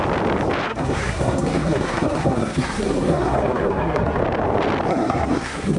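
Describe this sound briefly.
Wind buffeting the camera microphone during a fast downhill ski run, mixed with the hiss of skis sliding over snow.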